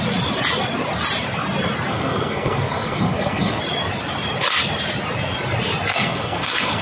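Weeds and brush being slashed with a hand-held blade: a handful of uneven, sharp swishing strokes, the loudest a little past the middle. A short run of five quick high chirps comes about three seconds in.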